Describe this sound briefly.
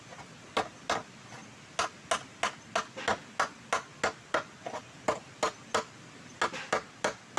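Machete chopping into a green bamboo pole.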